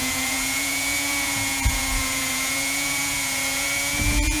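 A DIY compressed-air turbine spinning on 50 PSI shop air: a steady whine over the hiss of rushing air. Its pitch creeps up as the rotor climbs toward 17,000 RPM, then starts falling near the end as it spins down.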